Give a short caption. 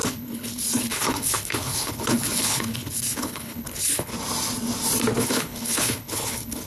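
Sewer camera push-rod cable being pulled back out of the line: irregular rubbing, scraping and clicking.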